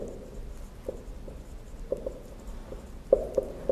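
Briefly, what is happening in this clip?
Marker writing on a whiteboard: faint, short strokes of the tip on the board, coming irregularly.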